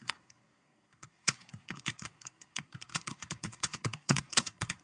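Typing on a computer keyboard: two single keystrokes, a short pause, then a fast, steady run of keystrokes from about a second in.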